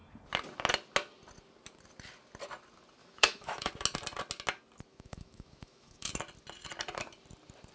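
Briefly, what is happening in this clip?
Metal suspension hardware being handled and fitted together on a wooden workbench: irregular clinks and knocks of bolts, nuts and a tubular control arm, in several short clusters.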